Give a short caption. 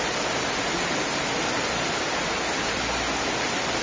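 Heavy rain falling steadily on a pond and the surrounding trees, an even hiss.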